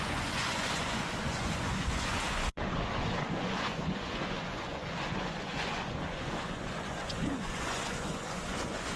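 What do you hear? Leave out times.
Boiling geothermal hot spring churning and rushing, with wind buffeting the microphone.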